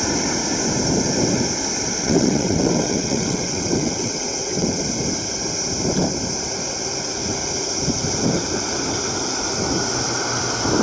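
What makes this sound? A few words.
jet engine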